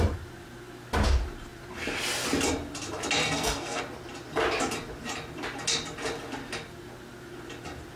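Metal cross-brace bars and small bolts being fitted to a metal shelving frame: two dull thumps, then scraping and rattling with a few sharp clicks, quieter near the end.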